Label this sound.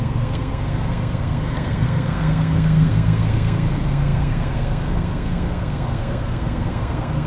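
vehicle engine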